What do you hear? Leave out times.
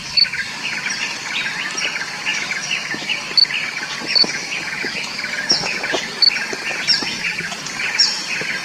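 Wild forest birds chirping and tweeting, with many short high notes repeated over and over from several birds.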